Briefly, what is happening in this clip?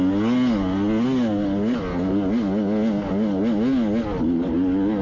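Enduro motorcycle engine revving in quick blips.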